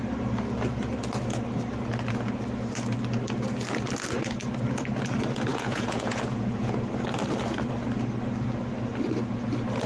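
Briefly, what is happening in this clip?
Plastic snack bag of Chick Boy corn snack crinkling as it is handled and torn open at the top.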